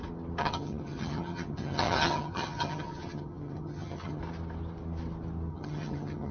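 Welded wire mesh being bent up by hand over a wooden 2x2: a few faint clicks and a brief scrape about two seconds in, over a steady low hum.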